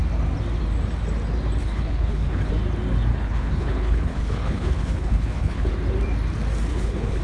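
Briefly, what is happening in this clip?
A Sialkoti pigeon taking off and flying away.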